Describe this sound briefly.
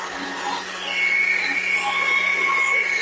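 Stihl MSA 140 C battery chainsaw running and cutting into wood while carving, its electric motor giving a steady whine under a noisy cutting sound that swells and eases with the load.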